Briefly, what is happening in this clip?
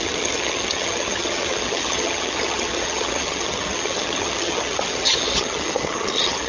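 River water flowing over a shallow, rocky riffle: a steady wash of running water.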